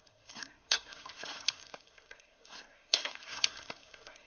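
A metal spoon scooping boiled palm nuts out of a cooking pot and dropping them into a wooden mortar: scattered wet clicks and knocks with dripping cooking liquid.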